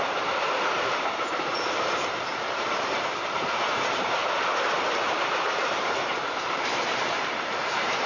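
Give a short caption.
Freight train of Tagds hopper wagons rolling past across a bridge, the wheels clattering over the rail joints with a steady high-pitched squeal.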